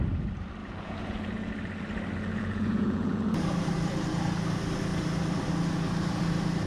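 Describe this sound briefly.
Evinrude 150 outboard motor running the boat at speed, a steady engine hum under the rush of wind and wake water.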